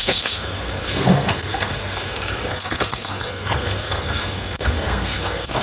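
Philippine hanging parrot (Loriculus philippensis) calling: loud bursts of rapid, shrill, high-pitched notes about every three seconds, with faint single high notes in between.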